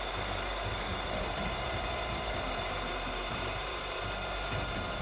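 Milling machine end mill cutting an aluminium motorcycle crankcase, a steady cutting noise with a high spindle whine, as the surface around the bearing bore is machined down to height for a bearing retainer.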